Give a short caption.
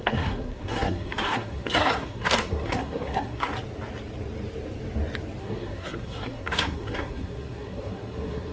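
Table knife spreading hazelnut cream on slices of toast: an irregular run of short scrapes and clicks of the blade on the bread and the plate.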